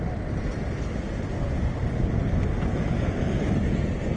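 Wind buffeting the microphone of a camera on a moving bicycle, a steady low rumble, with street traffic under it.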